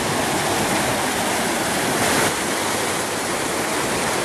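Fast-flowing creek water rushing over rocks below a waterfall, a steady loud rush.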